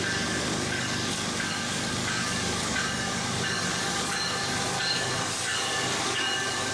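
Union Pacific diesel freight locomotive approaching and passing close by at the head of a double-stack container train, with steady engine and wheel noise. A grade-crossing bell rings in a regular repeating pattern over it.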